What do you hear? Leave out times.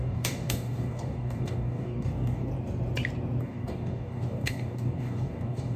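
Crab shells being cracked and snapped apart by hand.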